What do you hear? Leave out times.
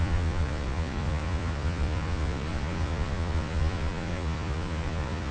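Steady rushing of flowing water.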